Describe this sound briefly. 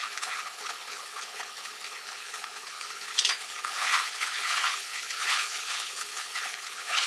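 Spaghetti being tossed with tongs in a simmering pot of white-wine clam sauce: a soft wet sizzle with scattered clicks of the tongs against the enamelled pot.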